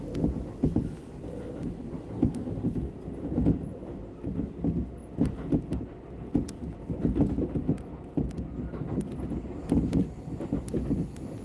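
Kintetsu Nara Line electric train running, heard from inside the carriage: a steady low rumble broken by frequent irregular knocks from the wheels on the track.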